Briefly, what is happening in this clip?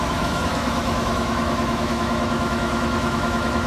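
Steady running drone of HVAC machinery, most likely the Carrier air handler's electric motor driving its blower by belt, with several steady held tones.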